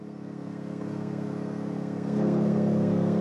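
A 12-inch subwoofer in a sealed box playing a 35 Hz test tone, heard as a steady low buzz that swells gradually and jumps louder about two and a half seconds in. The air pressure drives a second subwoofer acting as a generator, which is powering a small AC synchronous motor that turns.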